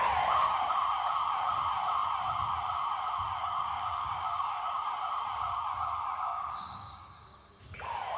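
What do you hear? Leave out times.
A basketball bouncing on a hardwood gym floor, with players calling out.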